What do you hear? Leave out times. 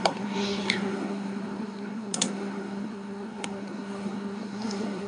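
Computer mouse buttons clicking several times, single clicks and two quick double clicks, as lines are drawn in a 3D modelling program. A faint steady electrical hum sits underneath.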